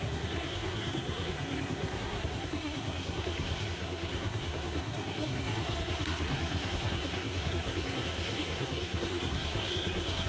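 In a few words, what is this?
motorcycle engine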